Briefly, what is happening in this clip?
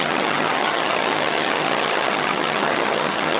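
Fast mountain stream rushing over rocks: a steady, loud, unbroken roar of water.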